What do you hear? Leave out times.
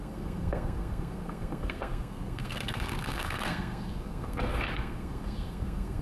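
A deck of cards being shuffled by hand: a few single taps.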